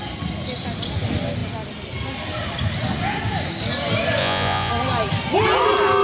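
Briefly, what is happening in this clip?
Indoor basketball game sounds: a basketball bouncing on the court amid spectators' talk and calls echoing in the gym.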